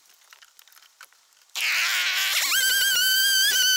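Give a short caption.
Two-stroke Stihl chainsaw.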